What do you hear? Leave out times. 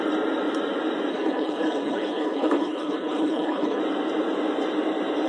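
Lionel O scale freight train rolling steadily over three-rail track, a continuous rumble of the tank cars' wheels.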